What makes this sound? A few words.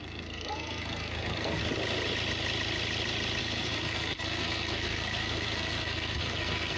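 diesel engine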